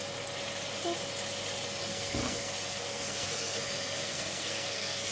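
Chopped garlic frying in butter and olive oil in a stainless steel pot, a steady sizzle as cooked shrimp are added and stirred with a spatula. A single soft knock comes about halfway through.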